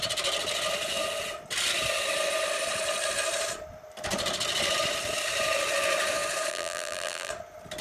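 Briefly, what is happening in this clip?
Wood lathe turning a large log while a hand-held gouge cuts into the spinning wood, tearing off shavings: a steady hum with scraping.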